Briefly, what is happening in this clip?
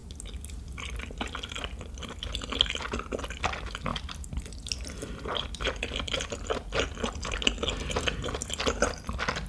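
Close-miked eating of saucy spaghetti and chewy rice cakes with chopsticks: irregular wet chewing, smacking and slurping of noodles.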